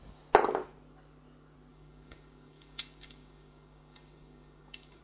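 Hands fitting a small circuit board into a plastic junction box: a loud knock and rattle of plastic about half a second in, then a few light clicks and taps, over a steady low hum.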